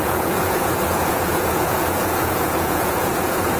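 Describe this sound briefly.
Steady, loud rush of airflow and engine noise inside a KC-135 Stratotanker's boom operator pod during aerial refuelling.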